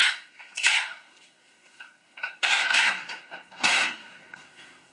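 Dishes clattering and clinking as a dishwasher is unloaded and they are put away: four separate bursts, the longest near the middle.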